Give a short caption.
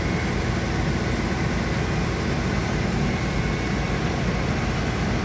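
Grab lorries' diesel engines running steadily to power their hydraulic loader cranes as the grab buckets load soil, a constant low rumble with a few steady tones above it.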